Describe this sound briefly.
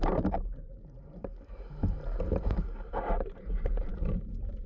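Underwater sound from a diver's camera: muffled water movement and gurgling against the housing, with many scattered clicks and faint hum-like tones that rise and fall in loudness.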